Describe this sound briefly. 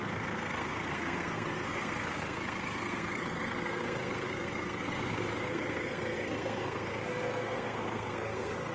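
Mahindra Arjun tractor's diesel engine running steadily under heavy load as it slowly hauls two trailers of sugarcane.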